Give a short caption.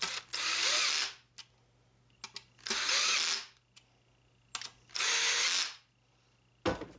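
Power drill driving screws into ceiling fan blades, run in three short bursts.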